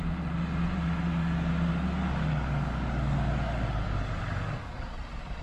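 Mitsubishi L200 Triton pickup's engine running steadily under load as it climbs a steep grassy slope, the engine note falling away about a second before the end.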